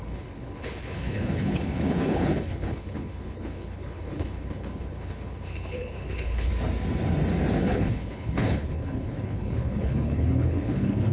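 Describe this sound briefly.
City bus heard from inside the cabin: steady engine and road rumble while driving.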